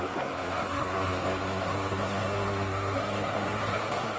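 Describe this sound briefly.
Heavy diesel earthmoving machinery running steadily under load.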